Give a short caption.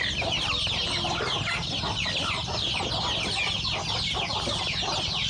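A flock of chickens feeding: a steady chorus of rapid, high chick peeps, with hens clucking.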